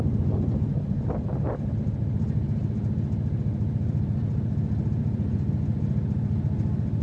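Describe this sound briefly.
River cruise boat's engine running steadily with a low, even drone.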